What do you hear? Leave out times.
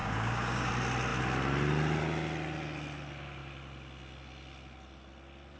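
Pickup truck fitted with a snowplow blade and salt spreader driving past through deep snow.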